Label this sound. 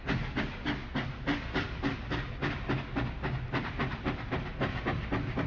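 steam locomotive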